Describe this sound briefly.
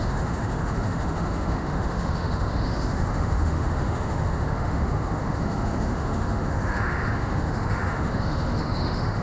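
Flapping-wing model ornithopter's small brushless motor and gear drive whining, high-pitched and fast-pulsing, over a low rumble.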